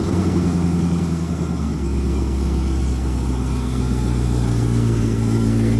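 Chevrolet C6 Corvette's V8 on a cold start: it catches with a loud burst and settles into a steady idle.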